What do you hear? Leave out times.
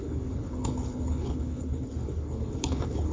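Typing on a computer keyboard: sparse, irregular keystrokes.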